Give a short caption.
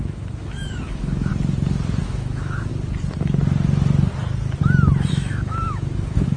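Mother cat purring softly in long pulsing stretches.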